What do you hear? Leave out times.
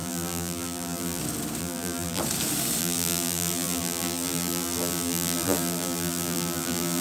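Chicken sizzling on the grate of a Traeger pellet smoker: a steady hiss with a few faint pops.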